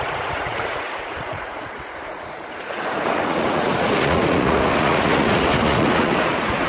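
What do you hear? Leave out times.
Small waves washing up a sandy shore: two long swells of surf hiss.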